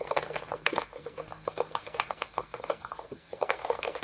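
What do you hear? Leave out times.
Fast typing on a Noppoo (NiZ) electrostatic-capacitive keyboard: a dense stream of keystrokes in bursts, with short lulls a few times.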